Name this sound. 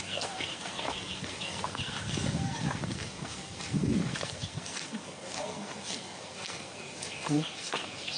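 bird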